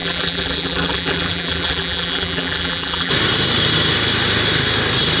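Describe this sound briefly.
Helicopter on the ground just after landing, turbine and rotor running steadily with a high whine, its downwash raising dust.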